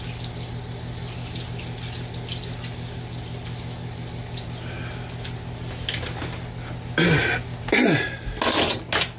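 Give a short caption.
Kitchen tap running faintly while hands are washed at the sink, over a steady low hum.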